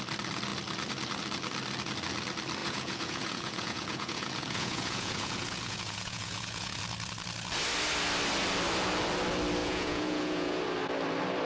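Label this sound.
dragster engine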